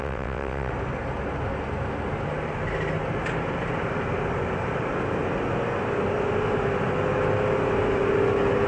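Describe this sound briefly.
Car driving on a city road, heard from inside the cabin: steady engine and tyre noise.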